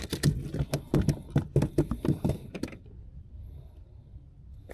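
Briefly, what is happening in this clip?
Rapid clattering and slapping on the plastic deck of a fishing kayak, in several short runs.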